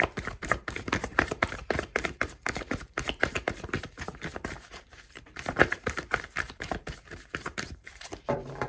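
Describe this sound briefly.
A deck of tarot cards being shuffled by hand.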